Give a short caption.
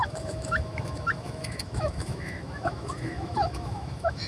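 Grey francolin giving soft, short chirping calls while it forages, scattered irregularly.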